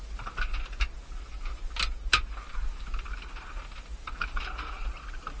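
Cessna 150's four-cylinder Continental O-200 engine running at taxi power, heard as a muffled low rumble, with light rattling clicks from the cabin and two sharp clicks about two seconds in as the aircraft rolls over grass.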